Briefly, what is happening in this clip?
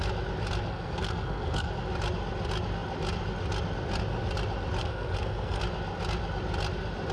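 Large pulling tractor's engine idling loud and steady.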